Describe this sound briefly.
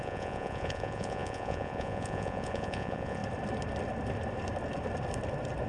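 Underwater sound recorded by a GoPro in its housing: a steady drone of several steady tones over a low rumble, peppered throughout with small crackling clicks.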